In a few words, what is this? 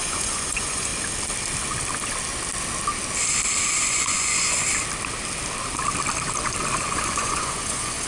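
scuba bubbles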